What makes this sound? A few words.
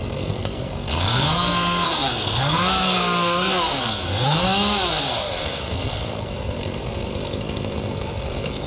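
chainsaw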